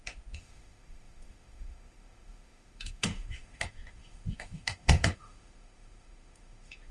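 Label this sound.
phone repair tools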